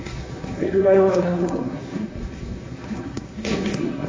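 Footsteps walking along a walkway, with a person's voice speaking briefly about a second in.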